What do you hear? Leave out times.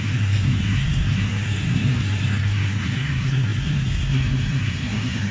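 Karp KP1200-2S round vibrating screen running while it sieves metal powder: a steady low hum from the machine's vibration, with a hiss above it.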